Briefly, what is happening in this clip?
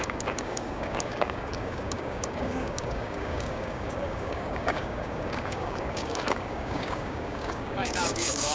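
Heavy sturgeon rod's reel drag buzzing in four bursts as the hooked fish pulls line off.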